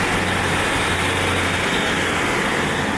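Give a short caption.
Class 150 Sprinter diesel multiple unit pulling out under power.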